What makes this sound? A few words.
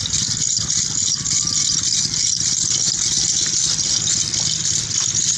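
noise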